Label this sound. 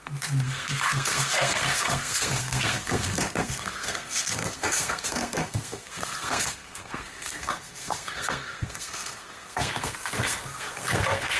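voice and miniatures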